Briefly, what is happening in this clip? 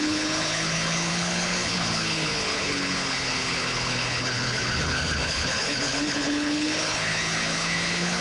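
Porsche 911 GT3 Cup's flat-six racing engine under hard acceleration, heard from inside the cockpit. Its pitch climbs through each gear and drops sharply at quick gear changes.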